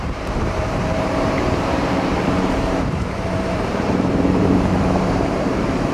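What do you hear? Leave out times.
Airbus A320 jet engines running as the airliner rolls along the runway after touchdown: a loud, steady rumble with a low hum that swells and eases.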